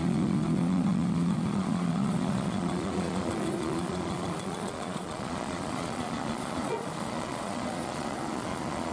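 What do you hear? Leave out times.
Heavy traffic climbing a steep grade: diesel engines of a coach and trucks labouring uphill, with motorcycles among them.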